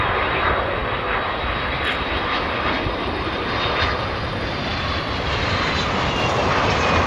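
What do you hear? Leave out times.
Airbus A330-300 airliner's jet engines passing close by, with a steady rush and a high whine that falls in pitch as the aircraft goes past. The noise grows louder through the pass.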